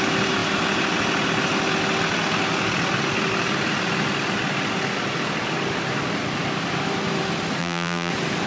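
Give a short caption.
Engine-driven pumping equipment running at a steady pitch with a constant hum, pumping floodwater out of a flooded building.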